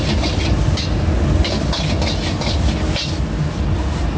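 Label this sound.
wok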